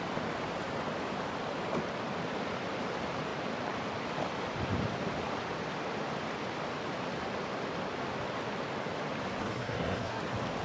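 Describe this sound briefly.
Shallow river water rushing over smooth bedrock below a waterfall: a steady, even rush.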